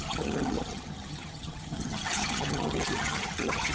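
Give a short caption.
Sea water sloshing and lapping irregularly against shoreline rocks, with a low wind rumble on the microphone.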